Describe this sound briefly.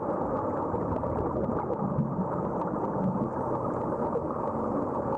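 Steady, muffled rush and crackle of air bubbles underwater, heard through a camera's waterproof housing below the surface.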